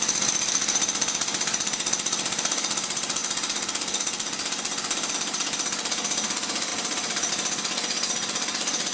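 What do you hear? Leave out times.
Jackhammer breaking up concrete.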